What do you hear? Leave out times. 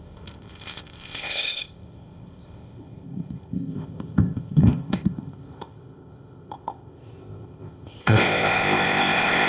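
Electric coffee grinder grinding a dose of coffee beans.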